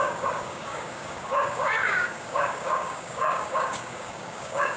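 A single sharp smack of a badminton racket hitting the shuttlecock at the very start, then a dog yapping again and again, mostly two short yips at a time.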